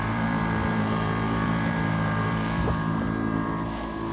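Small outboard motor on a wooden boat running steadily at full throttle, with water and wind rushing past.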